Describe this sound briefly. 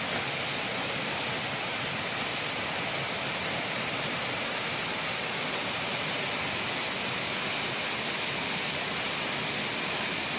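Heavy rain downpour, a steady dense hiss, with rainwater pouring off the tiled roof and running down outdoor steps.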